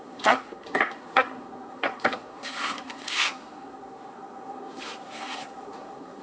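Kindling wood clattering into a steel fire-pit bowl: a string of sharp wooden knocks as the sticks are laid in, then a short scratchy rasp as the fire is lit.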